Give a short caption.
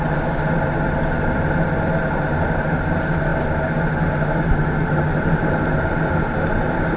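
Boeing 737-800 cabin noise while taxiing: its CFM56-7B engines run at low taxi power as a steady low hum and drone, heard from inside the cabin, with a few faint clicks.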